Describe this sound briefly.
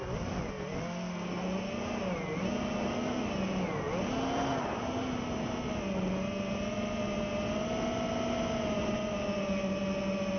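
FPV quadcopter's brushless motors whining, the pitch wavering up and down as the throttle changes, over a steady rush of air.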